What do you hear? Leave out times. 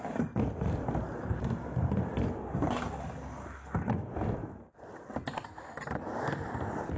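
Skateboard with new Dater 159 trucks riding a ramp: the wheels roll with a steady rumble, broken by sharp clacks and knocks of the board against the ramp.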